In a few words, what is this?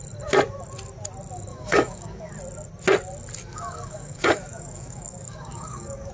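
grass bundle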